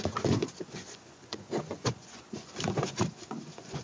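Irregular clicks, knocks and rustling from things being handled around the plastic trim of a car's trunk, the loudest knock about half a second in.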